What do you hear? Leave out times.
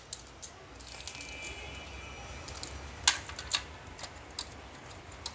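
Scattered clicks, knocks and rustling from cables and plastic network equipment being handled and plugged in.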